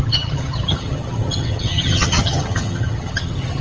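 Helmeted guinea fowl squabbling with doves: scattered short chirps and clicks, with a flurry of wing flaps a little past two seconds in, over a low steady rumble.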